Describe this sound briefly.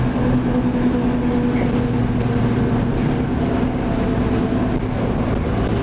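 Leyland Lynx Mk2 bus with its Cummins L10 diesel engine under way, heard inside the passenger saloon: a steady engine drone with body rattle.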